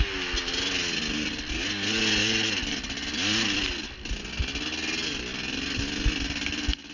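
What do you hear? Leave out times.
Dirt bike engine being ridden hard along a rough trail, its pitch rising and falling over and over as the throttle opens and closes through the gears. There are a few brief drops in level where the throttle is shut off.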